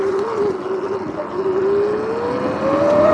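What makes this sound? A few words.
electric dirt bike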